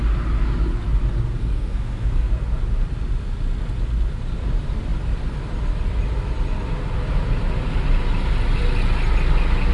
verkehrsgeräusche auf der A4 im nachmittags stau vor der ausfahrt düren
soundmap nrw: social ambiences/ listen to the people - in & outdoor nearfield
next exit düren, 8 June 2008, ~12:00